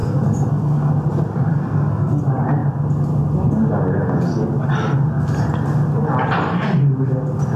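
A steady low hum with indistinct, low voices coming through now and then, about two and a half, four and a half and six and a half seconds in.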